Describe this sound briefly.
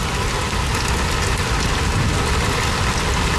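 Steady rain falling.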